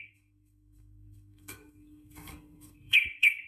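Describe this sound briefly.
Caged yellow-vented bulbul (trucukan) singing. A long, dense trill opens.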